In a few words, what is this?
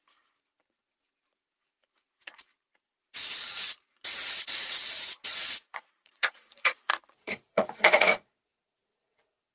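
wooden disc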